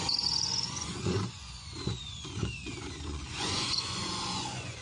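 Electric hand drill boring a hole with a slightly larger bit. It runs in two spells, the second starting about three and a half seconds in, and its whine slides down in pitch as it loads up.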